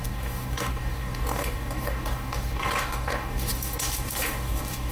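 Scattered light clicks and rustles of a paper sticker-label strip and small clear plastic storage containers being handled, over a low steady hum.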